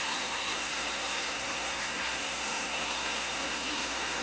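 Table saw ripping a board of reclaimed American chestnut lengthwise: a steady saw noise at an even level, with faint steady tones in it.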